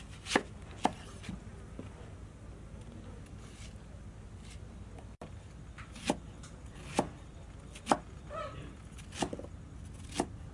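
A large kitchen knife cutting through a peeled onion and knocking on a wooden chopping board, in slow separate strokes. There are two sharp knocks about half a second in, a pause, then five more about a second apart in the second half.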